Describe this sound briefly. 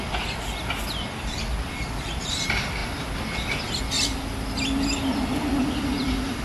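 Small birds chirping in short, scattered calls over a steady low rumble of outdoor background noise.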